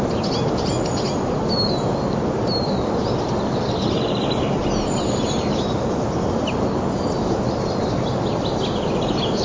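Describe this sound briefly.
Several songbirds singing, with short chirps and trilled phrases coming again and again, over a steady low rushing background noise of open countryside.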